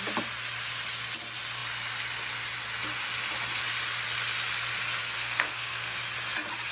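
Chopped roast pork sizzling as it is sautéed with garlic and onion in a metal wok, stirred and scraped with a metal spatula. There are a few sharp knocks of the spatula against the pan, near the start and again about five and a half and six and a half seconds in.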